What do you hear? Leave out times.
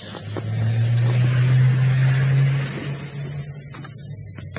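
A car drives past on a snowy street.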